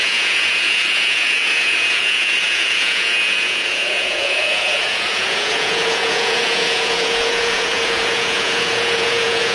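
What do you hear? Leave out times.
CNC fabrication machine's saw motor, driving a 22-inch blade from a variable frequency drive, spinning up with a soft start.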